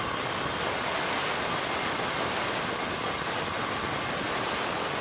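Steady, even hiss like white noise, with no motor whine or cutting sound standing out.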